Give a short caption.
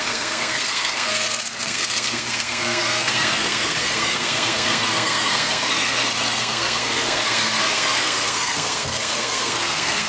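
Shark upright vacuum cleaner running steadily over carpet, with small clicks and crackles as balloon scraps and small pellets are sucked up into the canister.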